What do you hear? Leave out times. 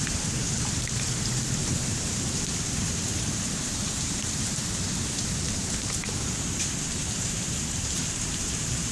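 Hailstorm: a steady hiss of falling hail and rain.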